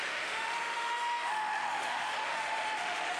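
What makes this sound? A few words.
audience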